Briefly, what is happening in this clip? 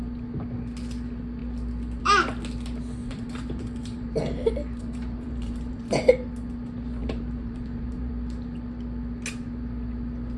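Steamed blue crab shells being cracked and picked apart by hand: scattered sharp clicks and cracks over a steady hum.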